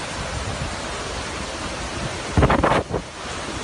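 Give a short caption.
Fast-flowing floodwater rushing, a steady dense noise.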